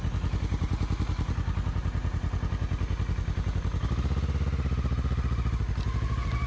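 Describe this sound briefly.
Motorcycle running on the move, with a heavy steady low rumble throughout.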